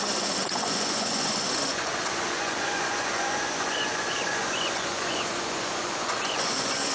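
Insects droning steadily at a high pitch, stopping about one and a half seconds in and starting again near the end, with a few short high chirps in between.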